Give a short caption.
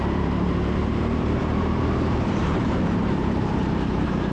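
Onboard sound of an indoor rental go-kart driven at racing pace: a steady low drive rumble with a faint whine that rises and falls as the kart speeds up and slows for corners.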